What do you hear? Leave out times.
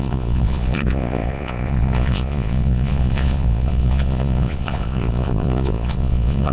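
Airliner cabin during boarding: a steady low rumble, with scattered knocks and clicks as passengers stow bags in the overhead bins.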